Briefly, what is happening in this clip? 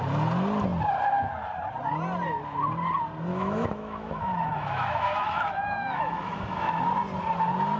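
Car drifting.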